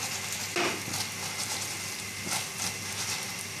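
Idli pieces sizzling in hot oil in a kadhai while being tossed with spice masala, with one sharp clack about a second in and a few lighter knocks.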